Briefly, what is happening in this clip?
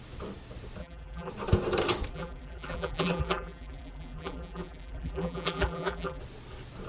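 Tongue-and-groove pliers tightening the mounting nut of a new pop-up drain body under a bathroom sink.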